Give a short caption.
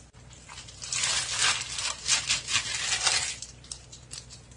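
Plastic-gloved hand handling whole napa cabbage kimchi in a pan.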